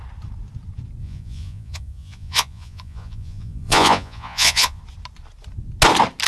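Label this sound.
shotgun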